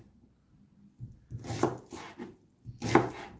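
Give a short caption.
Kitchen knife slicing onions on a wooden cutting board: sharp knocks of the blade hitting the board in short runs of several strokes with pauses between.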